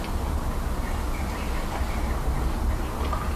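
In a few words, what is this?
room tone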